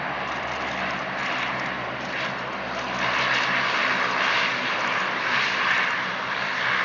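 Lockheed C-130 Hercules's four turboprop engines running as the aircraft rolls along the runway after touchdown: a steady low propeller hum under a rushing noise that grows louder about three seconds in.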